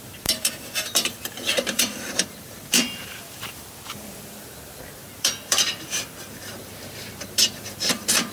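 A bracket and stand being fitted onto a camping table's side rail: a scattered series of light clicks and knocks, the sharpest about one and a half and two and a half seconds in, with more clustered later on.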